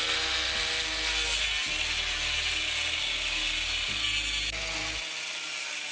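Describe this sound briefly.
Makita 18V cordless angle grinder with a cut-off disc cutting through steel 1/4-inch hardware cloth, a steady high grinding hiss.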